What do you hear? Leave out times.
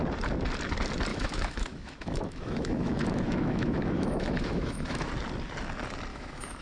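Mountain bike riding downhill on a trail: tyres rolling over dirt and rock, with the bike rattling and clicking over bumps.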